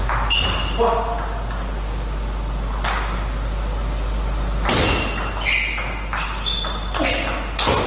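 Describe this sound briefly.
Table tennis ball being played back and forth in rallies.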